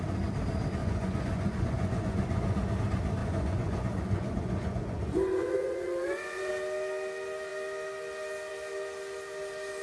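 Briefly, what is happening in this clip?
Steam train running with a steady rumble.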